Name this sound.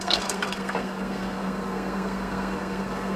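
spoon and pot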